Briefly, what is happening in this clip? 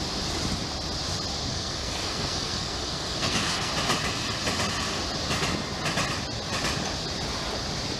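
Freight cars of a long mixed freight train rolling past: a steady rumble of steel wheels on rail, with repeated clacking as the wheel sets pass over the rail joints.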